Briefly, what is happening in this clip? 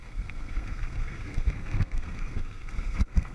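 Mountain bike descending a dirt trail, heard from a rider-mounted camera: steady wind buffeting and tyre rumble, broken several times by sharp knocks and rattles as the bike hits bumps.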